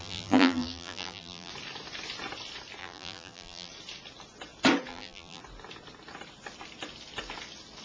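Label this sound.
dripping liquid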